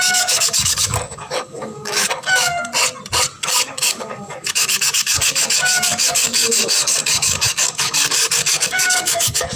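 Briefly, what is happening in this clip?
Rapid back-and-forth scrubbing of a rusty steel knife blade by hand against an abrasive, a fast rasping hiss as the rust is worn off.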